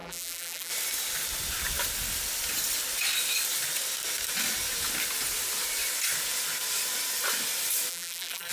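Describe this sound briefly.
Wet sponge scrubbing the painted steel roof of a narrowboat.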